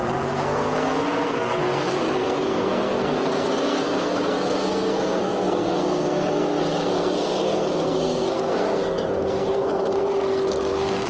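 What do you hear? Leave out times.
Two V8 drag-racing muscle cars idling loud and lumpy on the starting line.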